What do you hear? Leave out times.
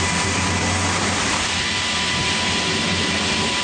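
Steady hiss of steam from a GWR 0-4-2 tank steam locomotive, with a low rumble underneath.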